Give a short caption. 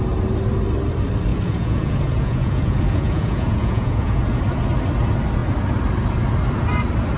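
A car's V6 engine pulls hard under full throttle, heard from inside the cabin over heavy road and tyre rumble. It climbs in pitch and loudness.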